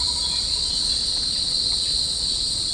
草湳溼地, 埔里鎮桃米里, Taiwan - Sound of insects
early morning, Sound of insects, birds sound
Zoom H2n MS+XY
Puli Township, Nantou County, Taiwan, 13 July 2016, ~05:00